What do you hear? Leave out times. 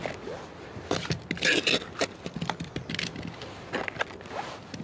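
Hand trowel scraping up soil and tipping it into a plastic plant pot.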